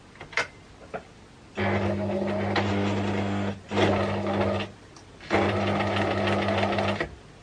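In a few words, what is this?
sewing machine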